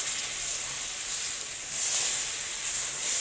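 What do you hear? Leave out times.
Hot sugar caramel hissing and sputtering with steam as cream is stirred into it with a silicone spatula. The hiss swells and eases several times.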